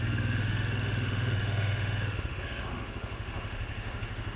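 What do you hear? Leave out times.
Suzuki King Quad 750 ATV's single-cylinder engine on the move: a steady low drone.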